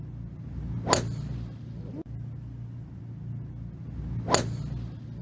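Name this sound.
golf shot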